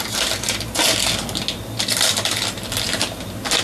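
Foil wrapper of a baseball card pack crinkling as it is torn open and handled, in three short rustles.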